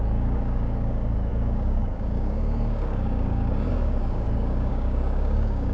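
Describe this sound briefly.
BMW R1250 GS Rallye's boxer-twin engine under way at low town speed, a steady rumble whose note steps up and down as the bike speeds up and slows.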